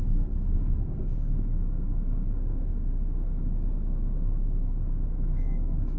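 Hino Blue Ribbon City (KL-HU2PMEK) city bus running, a steady low engine and road rumble with a few faint clicks.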